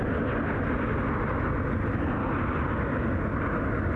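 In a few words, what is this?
jet engine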